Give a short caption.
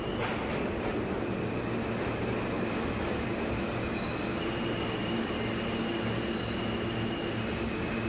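R160 subway train pulling into the station.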